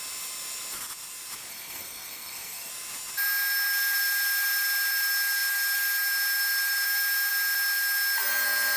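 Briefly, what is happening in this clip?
Sandblast cabinet nozzle blasting rust and paint off bench-grinder parts: a steady hiss of compressed air and abrasive. It is heard in several clips cut together, the tone changing abruptly at each cut.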